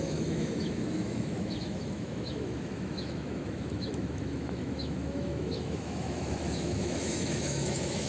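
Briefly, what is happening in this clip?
A flock of feral pigeons feeding on paving, their wings flapping now and then.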